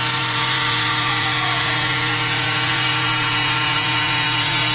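Steady electrical hum with a high buzz over it, unchanging throughout, and no game or crowd sound heard through it.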